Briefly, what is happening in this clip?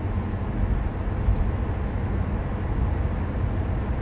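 Steady cabin noise of a Nissan car driving on a highway: a low road and engine rumble with a fainter hiss over it.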